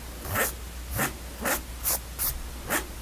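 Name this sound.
drawing on paper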